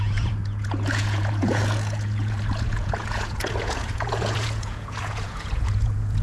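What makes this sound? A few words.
fish splashing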